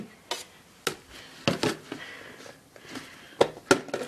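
About half a dozen short, sharp clicks and knocks of a refrigerator door and drawer being handled.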